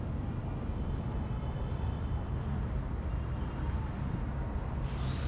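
Steady road-traffic noise from a busy city street, a continuous low rumble of passing vehicles with faint voices of passers-by. About five seconds in, a brighter hiss joins, as a vehicle draws closer.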